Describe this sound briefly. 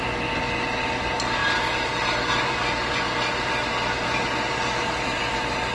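Drill press motor running steadily while a long 12-inch bit is fed down through steel tubing.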